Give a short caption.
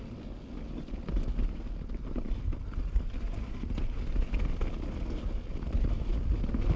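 Wind rushing over the microphone of a moving vehicle, over a low, steady running noise that swells and dips.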